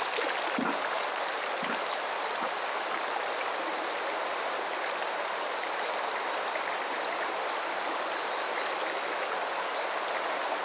Imarichō, Imari, Saga, Japan - Water Scoop Earth Mills in Cool Shade
Traditional river fed clay mills at Imari (伊万里) Pottery Village. The chimes are a motion sensor triggered pottery bell tree that is installed next to the mills. Summer 2020.
佐賀県, 日本, 20 August 2020